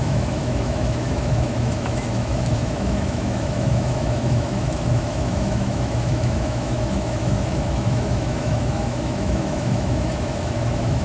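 Diced onion, garlic and pepper frying in oil in a nonstick pan: a steady sizzling hiss with faint crackles over a constant low hum.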